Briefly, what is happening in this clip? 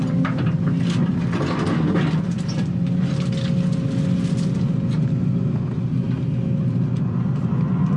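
Case excavator's diesel engine running steadily with a steady whine, heard from inside the cab, while the bucket and thumb tear through brush and roots. Branches crackle and snap in several short bursts.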